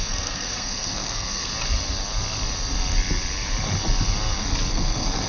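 Fishing reel being wound to retrieve a lure, with handling rustles, over a steady insect chorus and a wavering, warbling tone.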